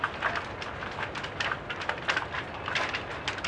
Parque das Nações, Lisboa, Portugal - Flags on the wind - Flags on the wind
Flapping flags on the wind. Recorded with a AT BP4025 stereo XY mic into a SD mixpre6.